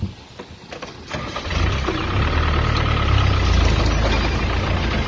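A vehicle engine sets in about one and a half seconds in and then runs steadily with a low rumble, after a few short knocks.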